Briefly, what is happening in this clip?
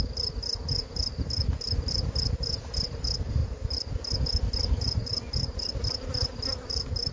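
Honeybees humming around an open hive.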